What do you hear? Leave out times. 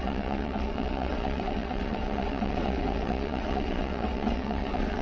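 A large diesel engine idling steadily on its starting test, running evenly without any change in speed.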